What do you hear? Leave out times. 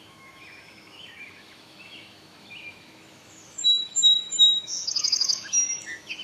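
Small songbirds chirping repeatedly, short high notes scattered throughout.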